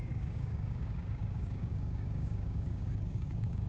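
A vehicle engine idling, a steady low rumble with no change in pace.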